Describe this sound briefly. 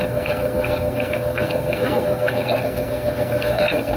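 Worn front drive hub of a 2014 Chevrolet Impala turned by hand: its failing internal wheel bearing makes a faint, small rough clicking, the sign that the hub bearing is worn out.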